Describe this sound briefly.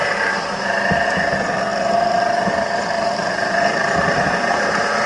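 ATV engine running steadily under throttle while riding through a muddy, waterlogged ditch, with a few dull knocks from the rough ground.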